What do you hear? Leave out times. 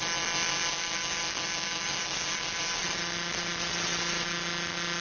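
Aviat Husky's piston engine and propeller droning steadily, heard from inside the cockpit.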